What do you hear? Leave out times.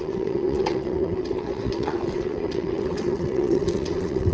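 Soft wet squishes and light splashes as handfuls of shredded pickled cabbage are dropped into a pot of water, over a steady hum.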